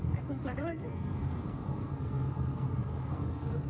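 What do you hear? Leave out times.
Steady low rumble of a car's engine and tyres heard from inside the moving car, with women's voices chatting now and then over it.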